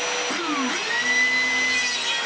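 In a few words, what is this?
table saw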